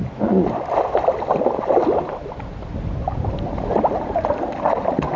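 A hooked fish splashing and thrashing at the surface right beside the boat, with water slapping and sloshing in quick, irregular splashes.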